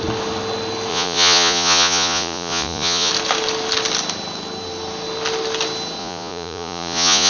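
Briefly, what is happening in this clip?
Bissell upright vacuum cleaner running with a steady hum as its nozzle sucks up crunchy debris and fluffy stuffing from carpet.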